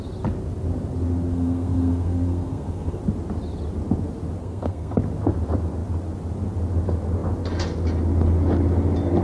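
A car engine's low hum on the street, swelling as it passes around one and a half seconds in and again near the end, with a few short knocks between.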